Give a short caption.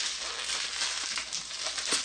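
Plastic bubble wrap crinkling and rustling as it is pulled open by hand.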